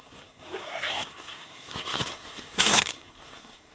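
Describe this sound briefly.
Zipper on a Russian Bear hot tent's window flap being run in several short pulls, with the tent fabric rustling as the flap is pulled back, rolled up and strapped.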